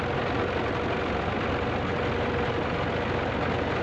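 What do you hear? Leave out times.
Old Al-Ghazi tractor's diesel engine running steadily under load while driving a front-mounted reaper cutting wheat.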